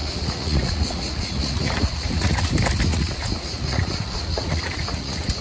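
Wind buffeting the microphone of a moving bicycle, with the uneven rumble of its tyres rolling over paving stones.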